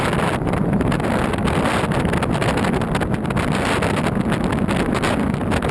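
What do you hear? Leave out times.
Steady rush of wind across the microphone over the road and engine noise of a moving car.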